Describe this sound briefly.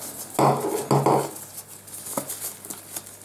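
Sharp knocks and clinks of things set down and handled on a hard chopping board while gloved hands tie up crab cart wrapped in finger bandage.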